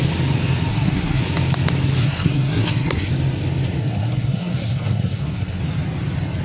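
A steady low rumble, like a motor running, with a few sharp clicks in the first half.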